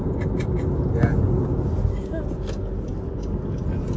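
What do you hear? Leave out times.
Steady low road and engine rumble of a car driving, heard from inside the cabin, with a few snatches of quiet talk.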